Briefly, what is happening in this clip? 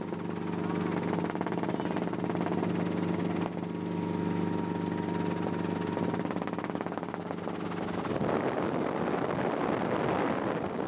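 Helicopter in flight heard from inside the cabin.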